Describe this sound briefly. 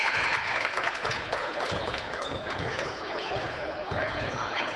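Basketball bouncing on a hardwood gym floor during a youth game, under indistinct voices of players and spectators in an echoing gym.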